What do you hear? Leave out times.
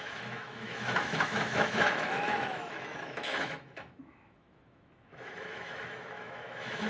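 Corded drill driving a 1 3/8-inch hole saw into a metal dash tower.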